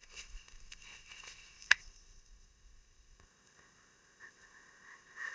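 Wind rumble on the microphone and small knocks and scrapes in a small plastic boat, with one sharp loud click about one and a half seconds in. About halfway through this gives way to faint rustling.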